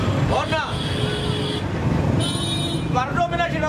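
Street traffic noise with motor vehicles running past as a steady background, with a few brief tonal sounds in the first half. A voice starts speaking about three seconds in.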